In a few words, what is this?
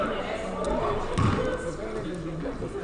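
basketball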